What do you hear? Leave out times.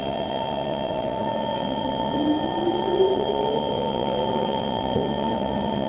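Inside a Kawasaki C151 metro car.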